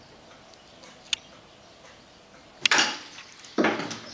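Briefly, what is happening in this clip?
Dishes and cutlery clattering.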